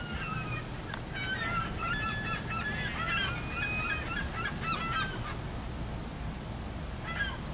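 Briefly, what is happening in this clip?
Geese honking, faint.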